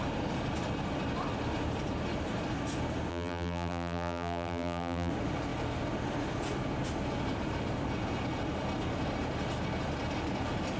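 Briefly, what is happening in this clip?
Steady drone of a Moskva-class river passenger boat's diesel engine, heard on board as the boat moves slowly along a pier.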